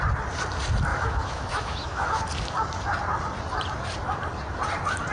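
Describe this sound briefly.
Birds or farm fowl calling repeatedly in short notes.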